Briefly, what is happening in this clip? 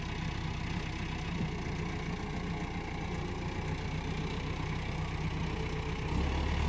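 Massey Ferguson 385 tractor's four-cylinder diesel engine running steadily while its front loader works brush.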